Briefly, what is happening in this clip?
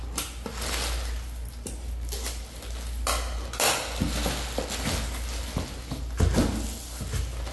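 Crinkling plastic shrink wrap and rustling cardboard as wrapped boxes are handled and pulled from a shipping carton, with several sharp knocks of boxes and lids along the way.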